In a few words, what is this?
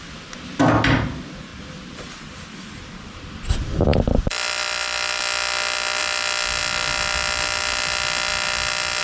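TIG welder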